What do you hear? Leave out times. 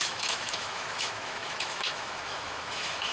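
Thin 3 mm laser-cut MDF pieces being handled and set down on a work mat: a scattered series of sharp, light clicks and taps.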